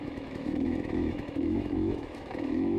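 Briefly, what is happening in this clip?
Dirt bike engine revving in short bursts.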